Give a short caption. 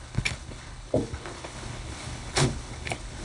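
Thick puff-texture slime being pressed, stretched and poked by hand, giving irregular sharp pops and clicks, about a dozen of them, over a faint steady low hum.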